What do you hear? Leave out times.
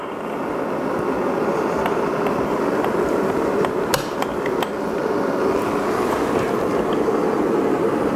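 A steady rushing noise that grows a little louder, with a few sharp metallic clicks. The clicks come as a warmed aluminium piston is handled on its connecting rod and the gudgeon pin is pushed through by hand.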